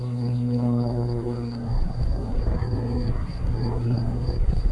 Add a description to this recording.
Herrlicher Blick in die Große Ebene; Zirpen der Grillen; Motorenlärm eines Kleinflugzeugs